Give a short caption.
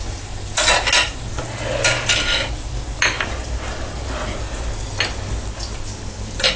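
Pork fat, garlic and ginger sizzling in a thin iron wok over low heat, with about six sharp clinks of dishes and metal utensils being handled and set down.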